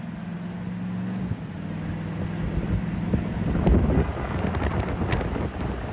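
Wind buffeting the microphone over a steady low motor hum. The wind swells toward the middle, with crackling gusts about four seconds in.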